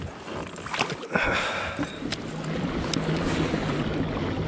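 A splash about a second in as the fish goes back into the water. Then water rushing along the hull of a pedal-drive kayak under way, with a steady low hum.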